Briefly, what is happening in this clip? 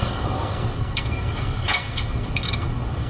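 A few sharp metal clicks of a wrench on the nuts of an air-spring bracket as they are snugged up by hand, over a steady low hum.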